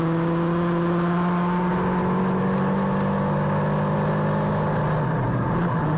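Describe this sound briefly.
Dirt-track race car's engine heard from inside the cockpit, running at steady moderate revs.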